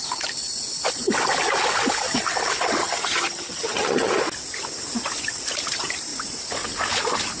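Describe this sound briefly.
Irregular splashing and sloshing of shallow muddy paddy water as someone wades and gropes in it by hand, with some rustling, over a steady high-pitched hiss.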